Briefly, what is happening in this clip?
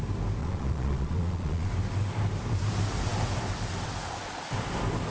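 Steady low rumble of a moving car heard from inside, road and wind noise.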